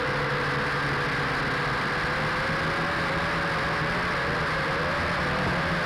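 Visitor 6 mini quadcopter's electric motors and propellers whining steadily, heard close up through its onboard camera. The pitch wavers from about halfway through and dips sharply just before the end as the throttle changes while the drone drops toward the ground.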